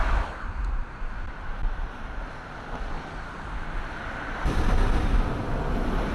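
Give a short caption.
Road traffic.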